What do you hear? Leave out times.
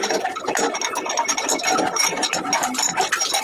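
An adjustable wrench unscrewing an old ESS chrome wall mixer from its wall fittings: repeated small metal clinks and knocks of the wrench against the fittings, with scraping as the nuts turn.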